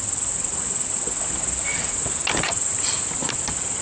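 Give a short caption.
Steady, high-pitched chirring of crickets at night, unbroken throughout.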